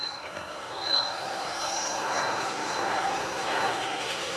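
A motor revs up, its whine rising in pitch over a couple of seconds, holds steady, then drops away near the end.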